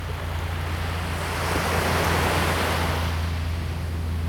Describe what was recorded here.
Sound of the waves, Zoom H2n MS +XY